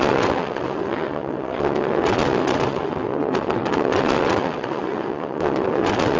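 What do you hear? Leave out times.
A loud, dense run of explosive bangs and cracks over a constant rumble, with no let-up.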